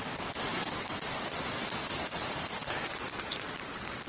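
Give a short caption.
Wood campfire of stacked sticks burning, crackling with many sharp pops at irregular intervals over a steady low hiss.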